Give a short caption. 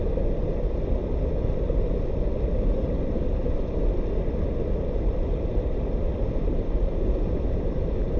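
Steady underwater roar of a waterfall's turbulent plunge pool, heard through a GoPro Hero4 Black's waterproof housing: a deep, muffled, unchanging rumble.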